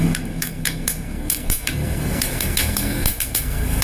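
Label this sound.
clutch assembly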